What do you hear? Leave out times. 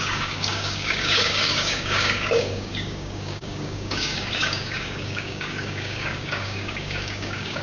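Milk pouring from a plastic bottle into a stainless-steel mixing bowl, a faint steady splashing trickle, with a low steady hum underneath.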